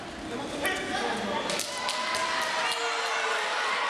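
Gloved punches and kicks landing on padded protective gear in a full-contact kung fu bout: a few sharp thuds, the clearest about one and two seconds in, over shouting voices from coaches and spectators.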